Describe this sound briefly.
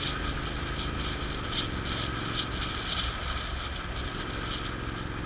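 A vehicle's engine running at road speed, its pitch shifting now and then.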